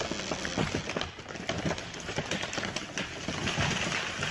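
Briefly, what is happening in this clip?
A large felled tree going over.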